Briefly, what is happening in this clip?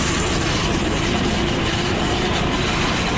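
Steady road and traffic noise from a vehicle being driven through traffic: an even rumble and hiss with no distinct events.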